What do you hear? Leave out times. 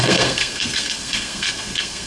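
Unpacking and handling noise: a plastic display cover and a plastic-wrapped fishfinder unit being lifted and set down in a cardboard box, giving scattered taps, clicks and rustles.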